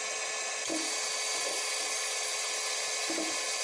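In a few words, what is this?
machine hum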